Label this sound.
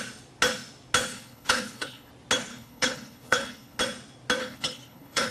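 hammer on anvil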